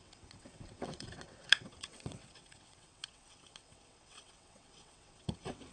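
Hex key turning a bolt in a 3D-printed plastic winder block: scattered small clicks and taps of metal on plastic, the sharpest about one and a half seconds in, and a few more near the end.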